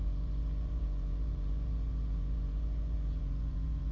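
Subaru WRX's turbocharged flat-four idling steadily through a catless ISR performance exhaust, at an even pitch with no revs, while still cold from its start.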